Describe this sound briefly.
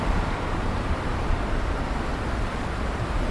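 Emergency vehicle siren sounding a slow wail.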